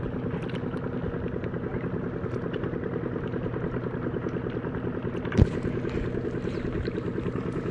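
A small engine running steadily at idle, with light clicks and one sharp knock about five seconds in.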